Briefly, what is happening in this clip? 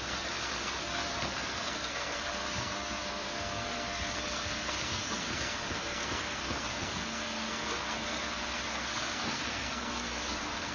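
Truck-mounted concrete boom pump running steadily under load, its diesel engine and hydraulics driving the pump as concrete is pushed through the boom and end hose.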